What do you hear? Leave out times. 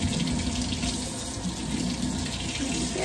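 Kitchen sink faucet running steadily, water splashing into the sink.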